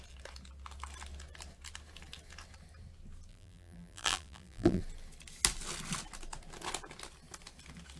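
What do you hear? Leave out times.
Foil wrapper of a 2014 Bowman baseball card pack crinkling and tearing as it is handled and ripped open by gloved hands.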